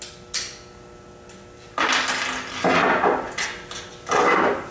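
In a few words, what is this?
padlock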